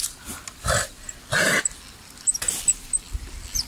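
Two short yelp-like calls, the louder one about one and a half seconds in, then a few faint clicks and high bird chirps.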